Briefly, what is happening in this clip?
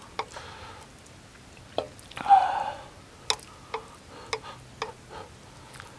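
Eating sounds: small sharp clicks of utensils against a dish at irregular intervals.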